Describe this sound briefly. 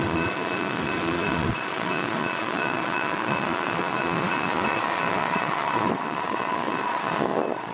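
Rail maintenance-of-way machines running along the track: engine noise with a steady whine and wheels rolling on the rails, with a few sharp clicks.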